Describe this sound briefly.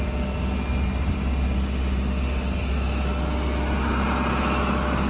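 JCB 85Z-2 midi excavator's diesel engine running steadily at idle, a constant low rumble with a steady hum.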